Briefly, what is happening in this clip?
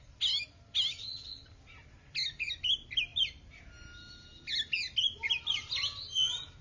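Oriental magpie-robin (kacer) singing in the fast, sharp 'konslet' style.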